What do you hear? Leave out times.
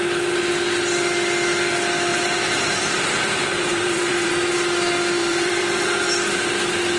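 9 kW air-cooled ATC spindle of a CNC wood router running at high speed while machining a sheet: a steady whine that shifts slightly in pitch now and then, over a broad hiss of machine noise.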